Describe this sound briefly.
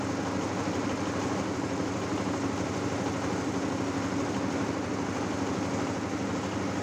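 Areca nut husking machine driven by belt from an 8 hp single-cylinder diesel engine, running with a steady drone.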